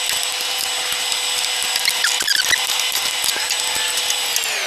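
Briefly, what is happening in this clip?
Fast-forwarded sound of hand work with pliers on engine lock wire.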